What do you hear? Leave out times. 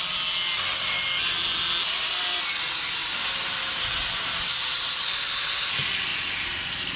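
Handheld angle grinder grinding the edges of a clamped stack of 16-gauge sheet-steel brackets to shape, running steadily under load.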